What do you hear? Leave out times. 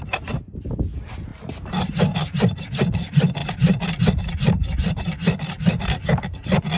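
A farrier's hoof rasp filing a horse's hoof wall in rapid back-and-forth strokes, with short pauses between runs.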